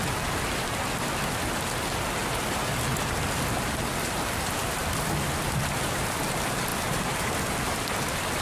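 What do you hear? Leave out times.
Steady rain, an even hiss with a few faint ticks of drops.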